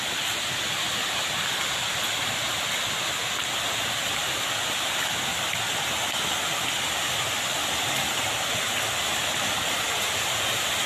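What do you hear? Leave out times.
Steady rush of water from a rocky stream, with a few sharp clicks scattered through it.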